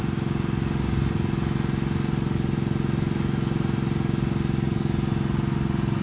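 A motor running steadily, a low hum with a fast, even flutter.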